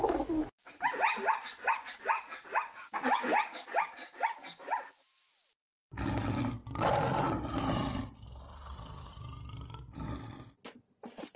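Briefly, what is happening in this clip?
Several short animal recordings cut one after another.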